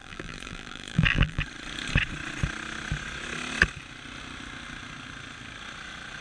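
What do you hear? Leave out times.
Dirt bike engine running steadily while riding a rough trail.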